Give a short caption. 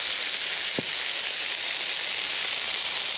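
Burger patties frying in oil in a large cast iron skillet: a steady, dense sizzle.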